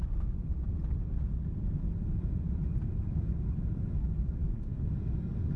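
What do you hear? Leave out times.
Boeing 777-300ER heard from inside the cabin on approach and landing.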